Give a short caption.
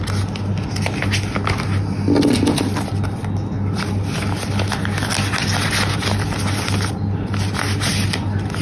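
Australian polymer banknotes and clear plastic binder sleeves rustling and crinkling as cash is counted and slid into a zip envelope. Scattered light clicks run through it.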